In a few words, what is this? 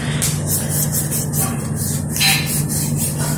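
paper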